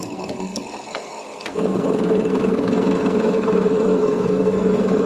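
Variable-speed mini lathe (Vevor MX-S716G) running with a steady motor hum while a turning tool cuts into a metal spider-coupling hub spinning in its chuck. About two seconds in the cut takes hold and the sound gets louder, with cutting noise over the hum.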